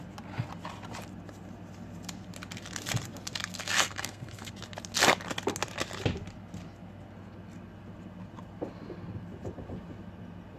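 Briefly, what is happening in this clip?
A trading-card pack's wrapper being torn open and crinkled by hand.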